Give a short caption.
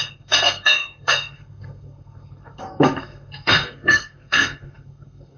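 A kitchen knife clinks and scrapes in a run of quick strokes as it pushes sliced onion and chopped garlic off a plate into a frying pan.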